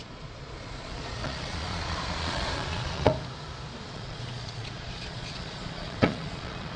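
Road traffic: a car passing, its noise swelling up and fading around the middle over a steady low traffic hum. Two sharp clicks, about three and six seconds in, from small parts and a screwdriver being handled on the grinder.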